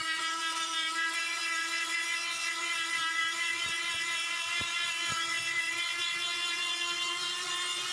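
Electric die grinder running at a steady high whine, its small spinning bit scouring rust off the inside of a cut-open motorcycle fuel tank. A few sharp ticks sound through it.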